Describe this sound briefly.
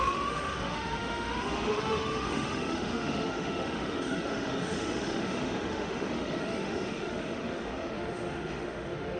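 New York City Subway R211A train pulling out.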